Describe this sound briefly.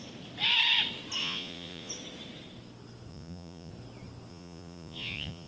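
Great horned owls giving short, raspy screeching calls: a few faint ones early on.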